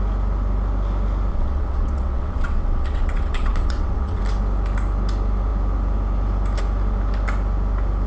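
Computer keyboard typing: scattered key clicks, starting about two seconds in, as a short word and brackets are typed, over a steady low hum.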